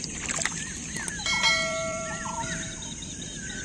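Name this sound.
animal call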